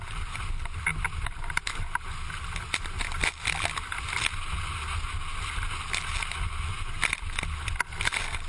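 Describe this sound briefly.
Windsurf board planing at speed: steady rush of water and hissing spray, with many short slaps of chop and spray against the board and camera. Heavy wind buffeting rumbles on the microphone throughout.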